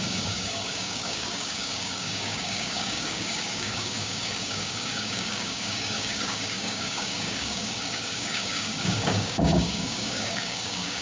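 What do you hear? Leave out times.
Tap water running in a sink as a glass bong is rinsed of salt and alcohol. Two sharp knocks stand out.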